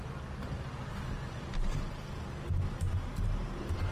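Computer keyboard keystrokes: a handful of soft, separate taps starting about two seconds in.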